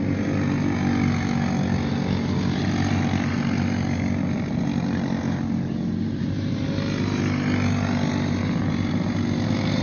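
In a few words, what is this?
go-kart engine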